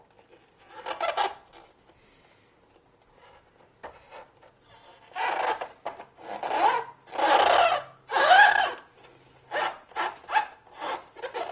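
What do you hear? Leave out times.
Fingers rubbing and pressing over the plastic hull of a vintage 1981 Kenner Slave I toy, smoothing down a newly laid sticker.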